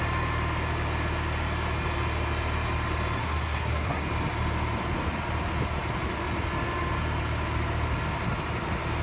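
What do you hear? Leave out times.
John Deere 400 garden tractor's engine running steadily while the front loader and grapple are worked.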